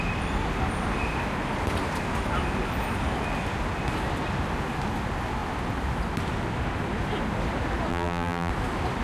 005-NYC outdoor basketball court, ambience
Basketball, Sport, Foley, New-York, Outdoor, Court